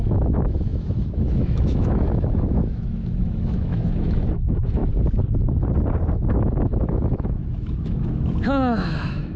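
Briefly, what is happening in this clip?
Jet ski running slowly in gear, with water rushing and splashing along the side of the hull where a barracuda is held in the flow to revive it. Steady throughout.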